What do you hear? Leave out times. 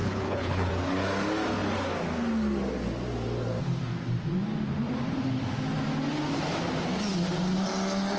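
Rally and sports car engines revving and accelerating past one after another, the note climbing and dropping back with each gear change. There are several such runs.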